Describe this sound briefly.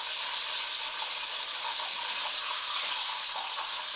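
Chicken breasts frying in hot oil in a skillet: a steady, even sizzle.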